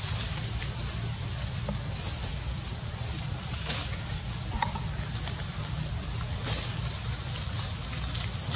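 Steady high-pitched insect chorus, with a low rumble beneath it and one sharp click about five seconds in.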